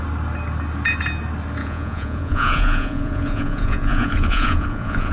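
Metal tow-shackle hardware being handled: a ringing metallic clink about a second in, then a run of scrapes and clanks from about halfway, over a steady low hum.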